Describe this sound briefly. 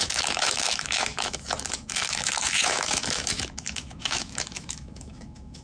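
Foil wrapper of a Bowman Chrome trading-card pack being torn open and crinkled by hand, with dense crackling.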